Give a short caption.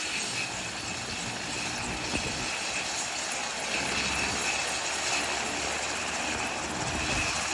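Sikorsky S-70 Black Hawk helicopter's twin turboshaft engines starting up on the ground: a steady high turbine whine over a rushing noise.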